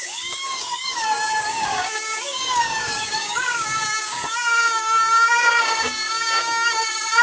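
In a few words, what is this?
angle grinder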